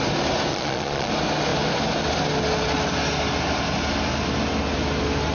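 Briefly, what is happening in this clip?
Bobcat skid-steer loader's diesel engine running steadily under load as it digs, lifts its bucket and drives.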